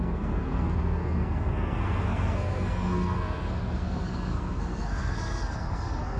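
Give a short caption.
GEPRC CineLog 35 FPV drone flying, its motors whining and rising and falling in pitch as the throttle changes, over a steady low rumble.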